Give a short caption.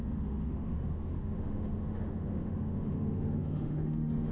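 TransJakarta city bus heard from inside the cabin while driving: a steady low engine hum whose pitch shifts up and down with speed, over road noise.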